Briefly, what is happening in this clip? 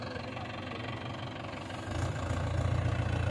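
Farm tractor's diesel engine running while it drags a rear land leveler through loose soil.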